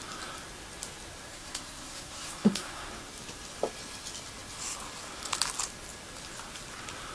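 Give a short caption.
Wood fire crackling faintly, with scattered small ticks and pops.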